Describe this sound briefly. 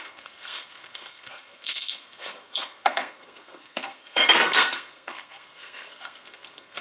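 Steel pry bar and putty knife clinking and scraping against wood as a glued-down wooden keeper strip is pried off a tambour door frame: an irregular series of sharp metallic clicks, clatters and short scrapes.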